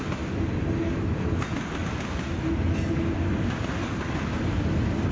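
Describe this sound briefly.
Freight cars of a long train rolling past, their wheels pounding over a railroad crossing diamond in a repeating clatter, with steady rumble and rail noise between the hits.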